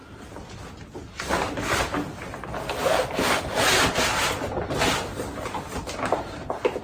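A camping cot's side pole being pushed through the fabric sleeve of the cot bed, with the fabric scraping and rustling against the pole in quick, irregular strokes. It starts faintly and grows louder from about half a second in.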